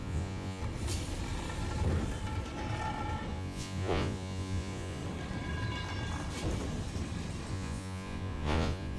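Eizan Cable Line funicular car running along its track: a steady low rumble with occasional sharp clacks every second or two.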